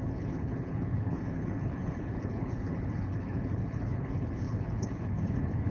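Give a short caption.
Car engine and tyre noise heard inside the cabin while driving: a steady low rumble.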